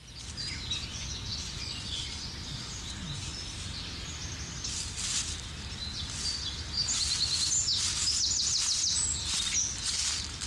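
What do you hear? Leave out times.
Small birds chirping and singing over a steady low outdoor rumble.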